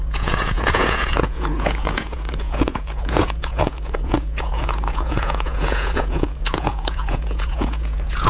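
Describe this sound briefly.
Biting into and chewing a block of compacted shaved ice: dense, repeated crisp crunches over a steady low hum.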